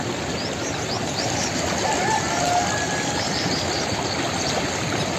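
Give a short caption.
Steady rushing noise with the sound of running water, like a stream.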